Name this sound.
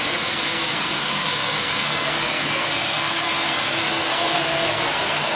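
floor scrubber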